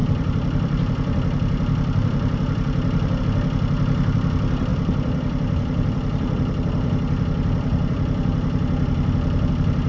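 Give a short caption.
Hunter 36 sailboat's inboard diesel engine running steadily at low throttle, a constant low hum.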